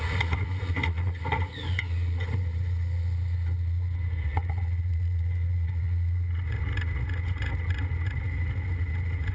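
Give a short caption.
Steyr pulling tractor's diesel engine running hard under full load as it drags the pulling sled.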